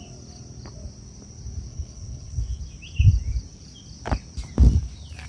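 Steady high-pitched chorus of crickets or similar insects, with footsteps and rustling through dry leaf litter as someone walks, a few soft thuds from about two and a half seconds in.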